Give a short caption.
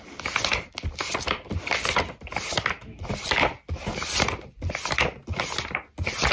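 Pages of a picture book being turned one after another.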